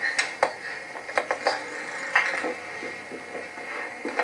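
A dozen or so scattered light clicks and knocks at irregular intervals, over a steady faint hum.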